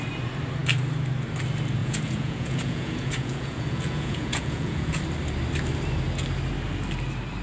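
Footsteps on a gritty floor, light scuffing taps about every second, over a steady low hum.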